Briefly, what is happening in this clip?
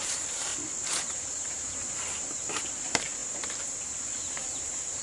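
Steady high-pitched shrilling of insects, like crickets or cicadas, with scattered sharp clicks and rustles as leaf strips and bamboo are handled, and a few short chirps.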